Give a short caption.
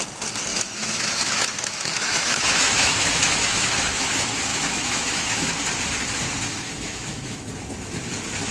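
Plarail Advance battery-powered toy Shinkansen trains running on plastic track: a continuous whirring and rattling of small motors, gears and wheels, swelling and fading several times.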